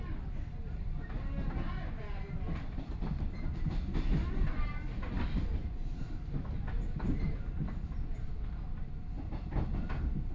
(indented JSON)
{
  "title": "Wuri District, Taichung - Local Train",
  "date": "2013-10-08 11:50:00",
  "description": "from Wuri Station to Chenggong Station, Binaural recordings, Zoom H4n+ Soundman OKM II",
  "latitude": "24.11",
  "longitude": "120.60",
  "altitude": "32",
  "timezone": "Asia/Taipei"
}